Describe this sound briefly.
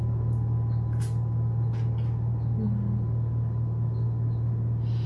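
Steady low electrical-type hum of the room, with soft mouth sounds of a person eating over it: a few brief hummed "mm"s (the last one falling in pitch), small lip clicks and breaths.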